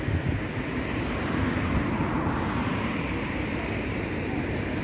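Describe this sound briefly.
Steady low rumble of outdoor engine and traffic noise, with no distinct events.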